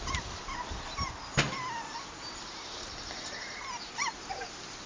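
Chinese crested puppies whimpering and yipping: a string of about six short, high whines that bend up and down, with a sharp click about one and a half seconds in.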